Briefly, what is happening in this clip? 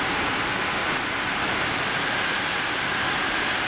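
Steady loud machinery noise of a hot-rolling angle-steel section mill: the roller table and mill stands running.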